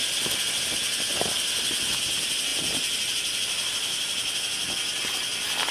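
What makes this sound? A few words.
insects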